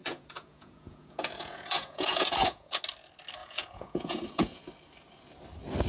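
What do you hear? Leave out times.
Automatic record changer cycling a 78 rpm shellac record: a faint motor hum.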